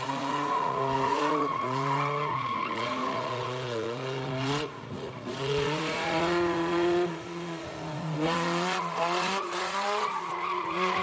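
Mitsubishi Lancer's 4G33 four-cylinder engine, on a Weber carburettor with an open exhaust, revving up and down while the rear tyres squeal and skid through doughnuts.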